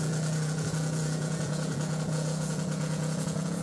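An engine running steadily at an unchanging pitch, holding one constant speed.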